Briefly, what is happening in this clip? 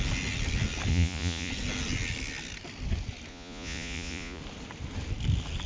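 Mountain bike being ridden along a dirt trail: tyres rolling over dirt, the chain and drivetrain rattling, with scattered clicks and low thuds from bumps in the trail.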